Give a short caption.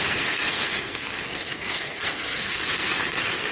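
Leafy branches being chopped with a machete and dragged through dense foliage: irregular sharp chops and snapping stems over steady rustling of leaves.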